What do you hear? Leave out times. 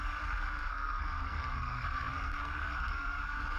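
Racing kart engine heard onboard at full race pace, its pitch rising along the straights and falling back several times for corners.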